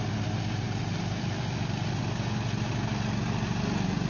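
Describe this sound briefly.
Engines of a Cub Cadet riding lawn mower and a towed walk-behind push mower running steadily together. The riding mower's belt is broken, so the push mower does the cutting.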